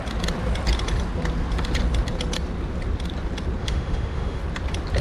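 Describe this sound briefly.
Bicycle rolling over paved paths: a steady low rumble of tyres and wind, with frequent light clicks and rattles from the bike.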